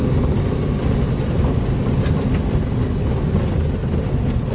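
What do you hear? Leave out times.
Inside the cabin of a car with a Toyota 1UZ-FE V8 driving at about 30 km/h: a steady mix of engine running and road noise.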